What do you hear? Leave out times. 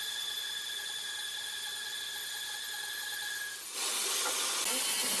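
Horizontal band sawmill blade cutting through a large slab of old hardwood.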